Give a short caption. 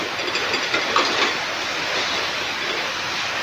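Steel spoon stirring a thick vegetable mash in a stainless steel pan, scraping and clicking against the metal now and then.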